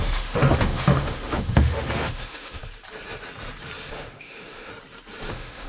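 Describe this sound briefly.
Footsteps and handling noise of a canoe carried overhead on a portage trail: irregular low thuds and knocks as the hull shifts on the carrier's shoulders.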